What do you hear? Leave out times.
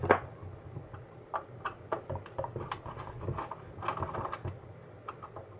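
Scattered light clicks and taps of a plastic variable-frequency drive housing being turned over and set down on a workbench, and a screwdriver being picked up.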